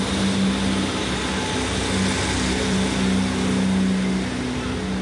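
Diesel passenger train standing at the platform with its engines running: a loud, steady hum.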